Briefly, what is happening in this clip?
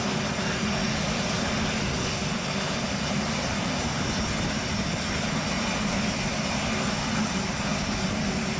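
Cirrus SF50 Vision Jet's single Williams FJ33 turbofan running at taxi power: a steady rumble with faint high steady tones over it.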